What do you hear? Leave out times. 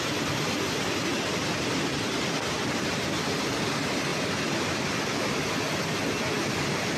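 Steady, even rushing noise of an industrial hall, with no clear pitch.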